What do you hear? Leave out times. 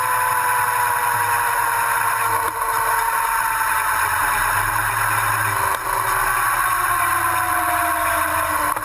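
Yamaha R1 inline-four engine with wind rush, the bike slowing.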